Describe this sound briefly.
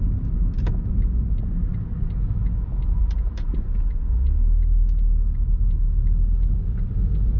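Car driving slowly along a street, with the steady low rumble of engine and road noise. A few brief clicks or knocks are heard now and then.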